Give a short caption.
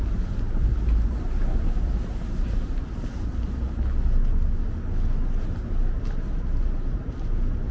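Steady low rumble of city street traffic mixed with wind buffeting the microphone.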